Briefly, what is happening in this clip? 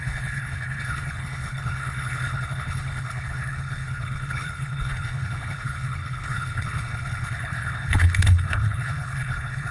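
Snowmobile engine idling steadily.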